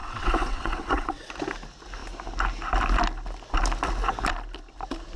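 Mountain bike rolling fast down a dirt trail: tyre noise on dirt and leaves with rattling from the bike, and sharp knocks over bumps, several in the second half.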